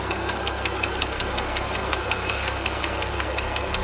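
Porsche Panamera's 3.0-litre turbocharged petrol engine idling, with a rapid, even metallic ticking (딱딱딱) over the engine note. The tick comes on once the engine is hot and quickens with engine revs; the cause of this engine noise has not yet been found.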